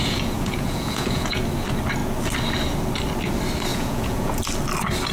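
A person chewing food close to the microphone: faint, irregular little clicks and crunches, with a couple of slightly louder clicks near the end.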